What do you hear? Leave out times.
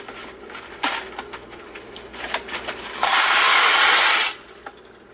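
Kitchen handling sounds: scattered clicks and knocks.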